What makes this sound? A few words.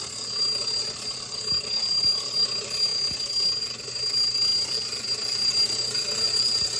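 wind-up toy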